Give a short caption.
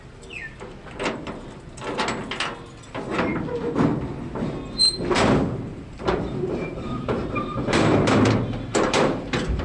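Sheet-metal door with a sliding bolt and padlock being worked by hand: scattered metallic clanks, knocks and rattles.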